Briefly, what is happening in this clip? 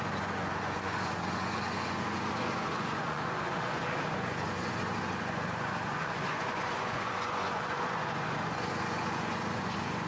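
Scania 143 450's 14-litre V8 diesel running steadily under way at motorway speed, heard from inside the cab, with heavy road and wind noise; the engine note shifts a few times.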